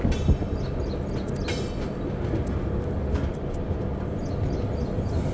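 Passenger train rolling out on the rails, heard at an open coach doorway: a steady rumble of wheels on track, with a couple of thumps about half a second in and scattered clicks. The sound cuts out for a moment right at the start.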